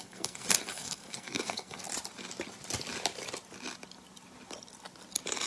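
A person chewing potato chips: soft, irregular crunches scattered throughout, over a faint steady hum.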